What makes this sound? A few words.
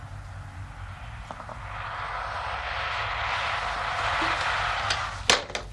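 telephone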